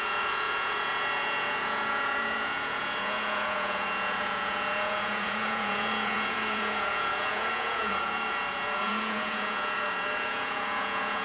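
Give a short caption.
Blade 120 SR micro RC helicopter in flight: its electric brushed main and tail rotor motors whine steadily over the whir of the rotor blades.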